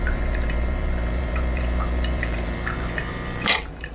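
KitchenAid Pro Line espresso machine's pump running with a steady low hum, with faint drips of espresso into a glass cup. Near the end comes a click, and the hum stops as the shot is ended.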